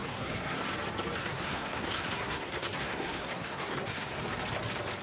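Fountain water pouring steadily from a stone face's mouth and splashing below, a constant rush that cuts in suddenly just after the start.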